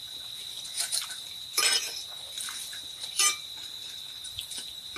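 An insect trilling steadily on one high pitch, with two sharp clinks of a metal fork against a ceramic plate, the first a little under two seconds in and the louder one about three and a half seconds in.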